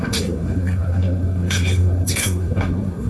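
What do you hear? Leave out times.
Eating sounds.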